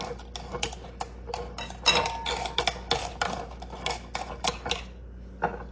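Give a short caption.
Metal spoon clinking and scraping against the rims and insides of glass mason jars while whipped coffee is spooned onto milk, in irregular runs of quick light clicks and scrapes with short pauses.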